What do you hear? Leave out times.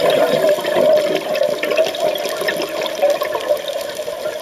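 Scuba diver breathing through a regulator underwater: a quieter hissing inhale.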